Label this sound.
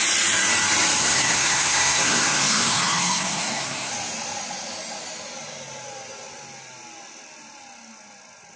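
vacuum cleaner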